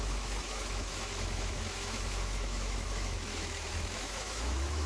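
Kia K3000 light truck's diesel engine idling steadily, heard up close over the open engine bay.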